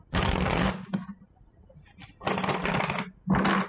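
Tarot cards being shuffled in the hands, in three bursts: one just under a second long near the start, then two more close together in the second half.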